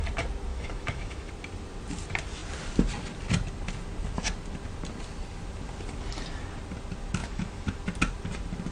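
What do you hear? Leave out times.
Light, irregular clicks and taps of a 2.5-inch laptop hard drive knocking against the netbook's plastic and metal drive bay as it is pushed into its slot by hand.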